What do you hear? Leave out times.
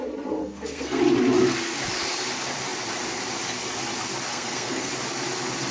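Shires Rubberwell high-level cistern flushing into a Twyford Classic pan. A few small knocks come first.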